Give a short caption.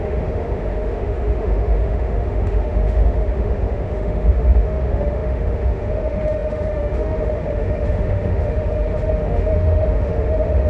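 Inside a carriage of an MTR Tuen Ma Line China-built train running between stations.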